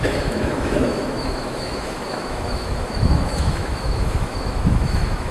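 A cricket chirping, a short high chirp repeating about twice a second, over a low steady room rumble, with a couple of soft knocks from papers being handled at the lectern.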